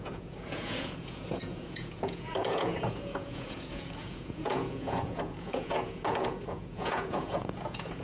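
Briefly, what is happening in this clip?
Metal tools clicking and clinking against pipe fittings as compression nuts on service valves are tightened onto copper pipes with grips and a spanner, squeezing the olives to make the joints. Irregular short clicks and knocks, with scrapes between them.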